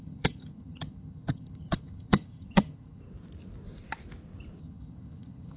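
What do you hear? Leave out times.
Dry twigs snapped by hand for kindling.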